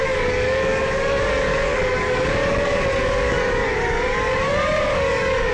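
Racing quadcopter's four Racerstar BR2205 2600KV brushless motors spinning Dalprop Cyclone 5-inch three-blade props, making a loud whine of several close pitches that waver up and down with the throttle.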